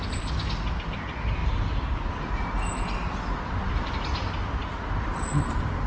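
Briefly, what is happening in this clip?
City street ambience: a steady low rumble of traffic.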